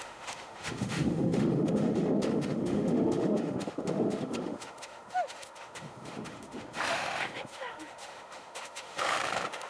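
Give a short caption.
Hoofbeats of a ridden horse trotting and cantering on soft, wet arena ground.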